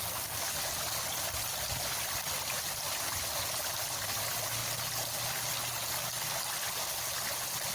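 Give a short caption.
Steady rushing of flowing water.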